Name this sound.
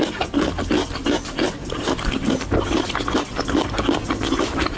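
chewing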